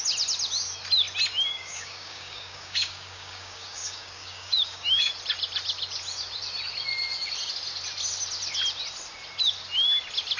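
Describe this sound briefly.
Songbirds singing in woodland.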